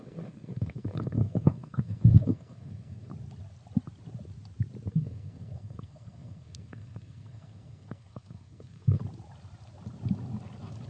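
Muffled underwater sound of the sea picked up by a submerged camera: a low, irregular sloshing and gurgling with small knocks against the housing, loudest about one and a half to two and a half seconds in as the camera goes under, and a sharper knock near the end.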